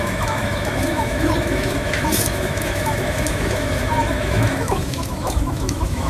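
Chickens clucking in short, repeated calls over a steady outdoor background, with one sharp click about two and a half seconds in. The sound cuts off suddenly to dead silence near the end.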